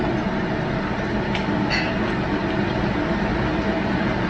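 Steady low rumbling noise, with two or three faint clinks about a second and a half to two seconds in.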